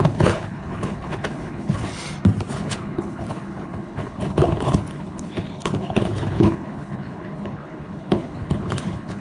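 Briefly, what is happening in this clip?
Knife slitting the packing tape on a cardboard shipping box, with scraping, tearing and irregular knocks and rustles as the box is handled and opened.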